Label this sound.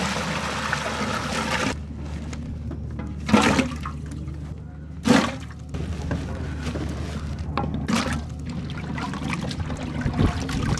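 pouring water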